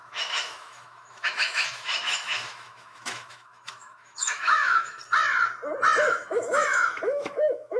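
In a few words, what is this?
owl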